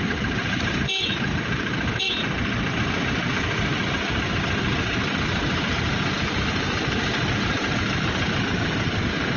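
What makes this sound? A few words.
ambient noise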